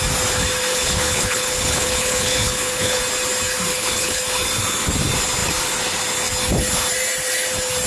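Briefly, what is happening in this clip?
Ferrex 20-volt cordless handheld vacuum switched on.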